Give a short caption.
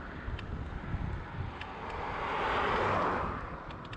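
Wind rumbling on the microphone of a moving bicycle on a road.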